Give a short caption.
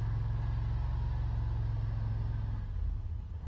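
Small garden tractor engine running while plowing snow with a front blade. It runs steadily.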